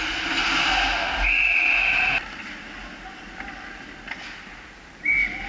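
Referee's whistle blown twice over ice-rink ambience: a steady blast of about a second one and a half seconds in, and a short one near the end.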